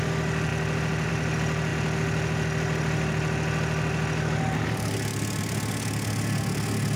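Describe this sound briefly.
Yanmar FX24D compact tractor's diesel engine running steadily under load, driving a PTO flail mulcher through the grass.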